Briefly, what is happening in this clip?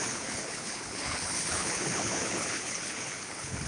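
Sea waves washing over shoreline rocks, with wind gusting on the microphone.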